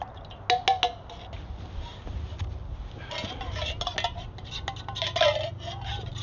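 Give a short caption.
Small metal camp cook pot and lid being handled and stirred: scraping and light clinks.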